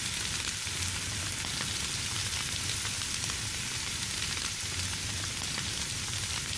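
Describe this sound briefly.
Bacon sizzling in a frying pan: a steady hiss dotted with many small pops.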